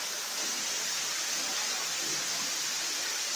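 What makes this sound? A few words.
waterfall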